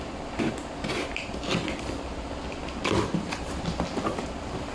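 Cardboard shipping box being opened by hand: packing tape pulled off and the flaps worked open, with scattered crackling and rustling and one sharper snap about three seconds in.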